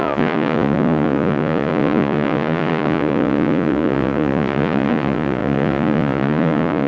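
Steady rumbling roar of naval battle noise on an old film soundtrack, with a short falling whistle shortly after the start.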